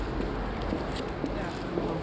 Mitte, Kassel, Deutschland - Kassel, main station, hall and announcement
Inside the rear building of the main station during the documenta 13.
The sound of steps and international visitors walking by. Finally an announcement through crackling speakers.
soundmap d - social ambiences and topographic field recordings
12 September 2012, ~13:00